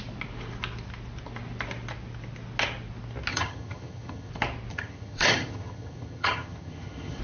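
Irregular sharp clicks and taps of a plastic mounting bracket being handled and fitted around a bicycle seat post, the loudest a little past halfway, over a faint steady low hum.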